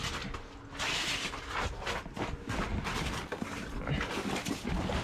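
Handling noise from a GoPro camera being moved about: clothing rustling against it and irregular bumps, with a sharp knock near the end.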